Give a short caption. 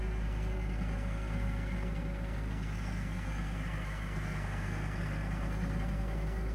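John Deere 325 skid steer loader's diesel engine running steadily while the loader picks up and lifts a round hay bale on a bale-slicer attachment.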